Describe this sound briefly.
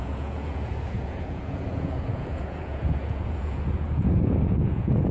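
A steady low hum.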